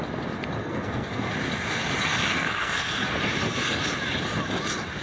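John Deere tractors pulling McHale round baler/wrappers, their engines and baling machinery running as a steady, even din; the higher hiss in it grows louder about one and a half seconds in.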